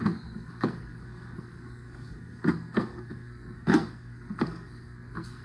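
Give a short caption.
Air fryer drawer basket worked by its handle, sliding out and back in with a series of hard plastic clunks and clicks, about ten in all, over a steady low hum.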